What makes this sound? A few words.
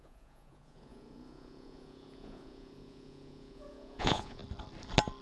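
electric motor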